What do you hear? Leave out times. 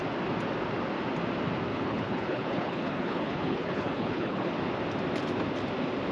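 Steady, even rushing noise with no rise or fall.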